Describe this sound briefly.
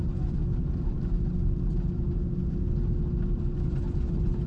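Airbus A330-900neo cabin noise beside its Rolls-Royce Trent 7000 engine: a steady rumble with a low hum while taxiing.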